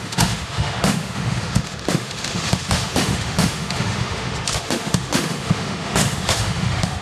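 Aerial fireworks shells bursting in quick, irregular succession: about twenty sharp bangs over a continuous low rumble.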